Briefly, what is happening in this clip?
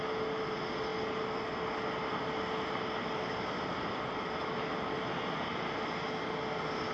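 Jet engines of an Airbus A350-900, its Rolls-Royce Trent XWB turbofans, running as it lines up and begins its takeoff roll.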